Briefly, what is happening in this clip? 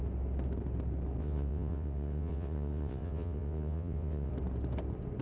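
Steady road and engine rumble heard from inside a moving car, with scattered light ticks.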